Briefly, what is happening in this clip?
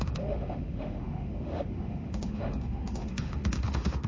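Fingers typing on a laptop keyboard.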